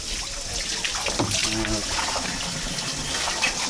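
Water running steadily from a hose and splashing onto a fish-cleaning table.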